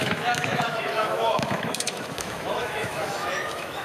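Footballers shouting and calling to one another in a large, echoing dome, with a few sharp knocks of a football being kicked, mostly about one and a half seconds in.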